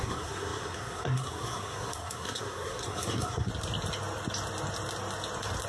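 Oil poured into a hot steel kadhai, with faint scattered ticks and crackles over a steady low hum. A sharp knock about a second in, with softer knocks later.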